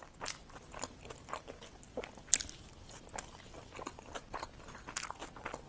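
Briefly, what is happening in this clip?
Close-miked eating sounds of a person chewing soft momo dumplings: many short, wet mouth clicks and smacks.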